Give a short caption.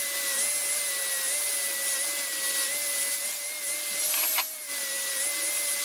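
A hand file rasping on a steel part held in a vise.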